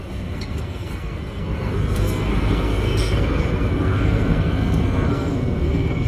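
A motor vehicle's engine rumbling steadily, growing louder about two seconds in, with a few faint clicks over it.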